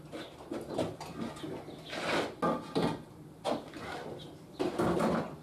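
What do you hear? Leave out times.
Irregular knocks and clatter of tools and timber being handled and set down.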